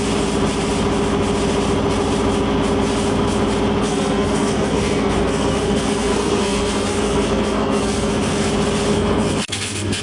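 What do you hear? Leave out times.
Green pepper sorting line machinery running: a steady mechanical hum with several held tones.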